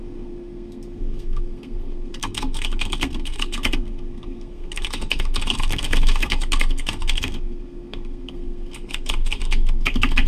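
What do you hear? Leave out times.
Typing on a computer keyboard: three runs of rapid keystrokes separated by short pauses.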